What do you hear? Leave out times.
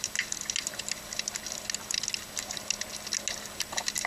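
Underwater crackling on a rocky reef: a dense, irregular stream of sharp clicks and snaps, the sound snapping shrimp make, over a faint steady hum.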